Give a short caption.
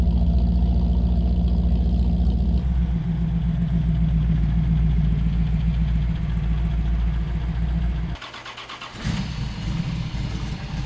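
Hot rod roadster engines idling with a deep, steady tone, broken into several clips by abrupt cuts.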